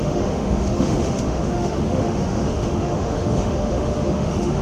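Steady rumble of airliner ventilation and ground equipment at a Boeing 757's boarding door, with a faint steady hum running through it.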